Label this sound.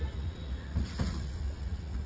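street traffic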